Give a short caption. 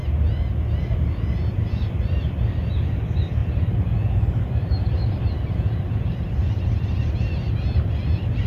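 Small birds chirping, many short high notes repeated over and over, over a steady low outdoor rumble.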